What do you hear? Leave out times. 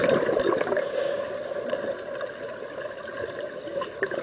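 Scuba diver's regulator breathing heard underwater.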